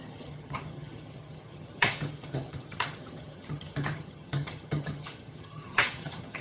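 A football being dribbled and kicked on a hard floor, with footfalls. Sharp, irregular taps start about two seconds in and come roughly two a second.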